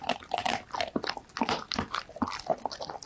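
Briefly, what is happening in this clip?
Labrador retriever chewing a dried shark-cartilage treat close up.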